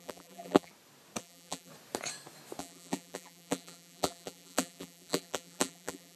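A toddler's hands slapping and patting a ball: quick, irregular taps, about three a second.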